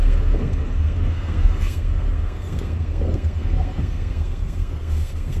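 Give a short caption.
Car rolling slowly into a parking space on wet pavement, heard from inside the cabin: a low rumble that dies down as the car comes to a stop.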